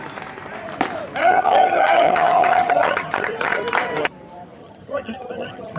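A baseball pops into a catcher's mitt about half a second in. Then several players shout and clap from the bench for about three seconds, one voice holding a long call, before it drops back to quieter chatter.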